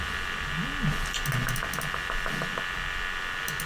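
Light typing on a computer keyboard: a short run of quick keystrokes in the middle, about seven a second, with a few sharper clicks, over a low steady hum.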